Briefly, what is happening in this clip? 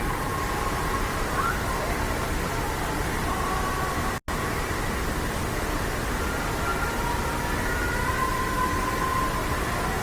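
Steady low background noise with a few faint tones drifting in and out.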